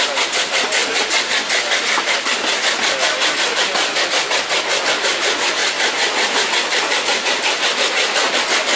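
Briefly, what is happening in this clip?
Vintage metre-gauge steam locomotives working up a steep grade, their exhaust chuffing in rapid, even beats heard from the train behind them.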